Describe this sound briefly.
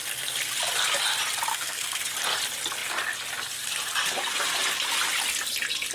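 Tap water pouring into a plastic bucket full of shredded raw potato, with wet splashing as handfuls of the potato strands are lifted and moved between buckets. The strands are being rinsed of their starch, which must wash out until the water runs clear so they don't stick together when fried.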